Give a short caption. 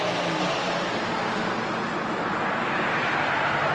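Road traffic.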